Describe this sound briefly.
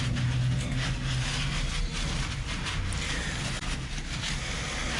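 Rag rubbing and hands knocking on a marine gearbox and its drive coupling as spilled oil is wiped off, with a couple of sharp knocks early on, over a steady low rumble.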